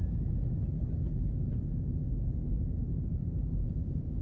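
Steady low rumble of an Airbus A320-232's IAE V2500 engines and the passing air, heard inside the cabin.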